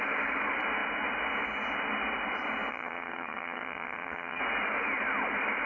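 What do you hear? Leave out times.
Shortwave band noise: steady static hiss from a Yaesu FTdx10 receiver in upper-sideband mode as it is tuned across a quiet stretch of the 11 MHz band.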